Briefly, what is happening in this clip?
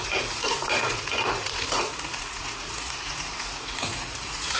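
Onions, green chillies, garlic and curry leaves sizzling in oil in a kadai, while a flat spatula stirs them and scrapes and knocks against the pan many times at an uneven pace.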